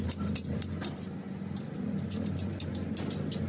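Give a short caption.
A motor vehicle engine running and revving.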